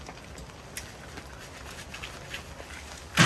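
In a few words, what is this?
wood stove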